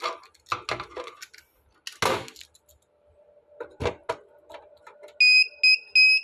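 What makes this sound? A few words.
buzzer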